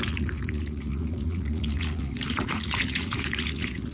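Wooden chopsticks moving through saucy braised chicken and glass noodles in a plastic takeout tray. Faint sticky, wet food sounds with light clicks, more frequent in the second half.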